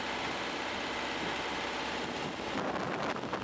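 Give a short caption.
Hürlimann D70 tractor's diesel engine running steadily while driving along a road.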